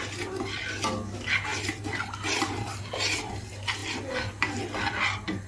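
A spoon stirring a thickening milk-and-starch cream in a stainless steel pot on the hob, scraping the pot in repeated strokes about twice a second.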